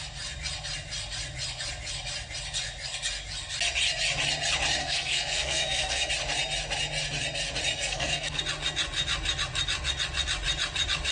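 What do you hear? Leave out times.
Hand file rasping along a steel knife blade in rapid, repeated strokes.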